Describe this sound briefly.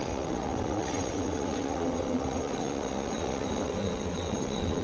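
Glasgow Subway train braking into the platform, its motor whine falling in pitch and its wheels squealing on the track.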